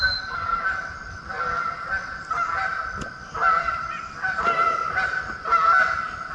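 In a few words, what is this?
goose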